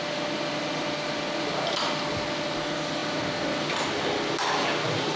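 Thompson surface grinder running, its wheel spinning and its table traversing, with a steady hum and a few sharp clicks about one and a half and three and a half seconds in. The wheel is not yet cutting; it is about to be touched off on the cast-iron straight edge.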